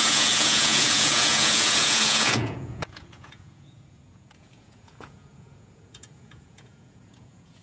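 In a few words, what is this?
power tool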